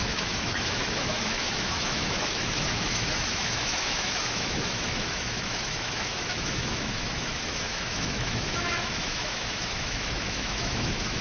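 Steady rain, an even rushing hiss with a low rumble underneath, running without a break.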